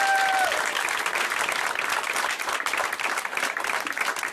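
Comedy club audience applauding, greeting a comedian called to the stage, with the clapping dying away near the end.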